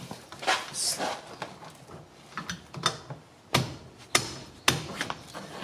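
Ratchet wrench tightening nuts onto a wheel adapter's studs: a run of uneven metallic clicks and knocks, sharper and ringing in the second half.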